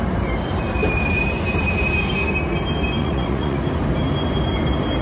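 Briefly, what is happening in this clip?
VRE bilevel commuter cars rolling slowly along the platform as the train pulls out, a steady low rumble.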